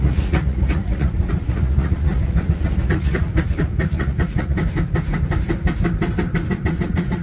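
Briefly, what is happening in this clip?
Steam traction engine running with a steady low rumble.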